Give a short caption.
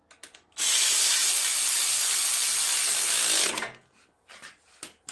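Cordless electric ratchet spinning a shroud bolt in two runs.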